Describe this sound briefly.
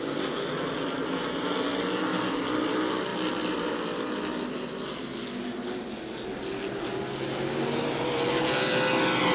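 A pack of open-wheel modified race cars running flat out around a short oval track.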